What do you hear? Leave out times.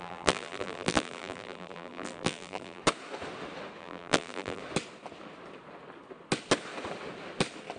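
Total FX Momentum 78-shot fireworks barrage cake firing shot after shot.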